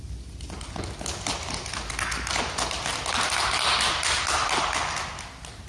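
A small group of children clapping: scattered claps start about half a second in, build to a brisk round of applause, then die away near the end.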